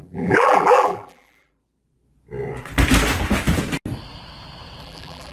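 A dog barks loudly for about a second. About two seconds later comes a burst of noise lasting about a second and a half as a cat leaps out of a cardboard box, ending abruptly.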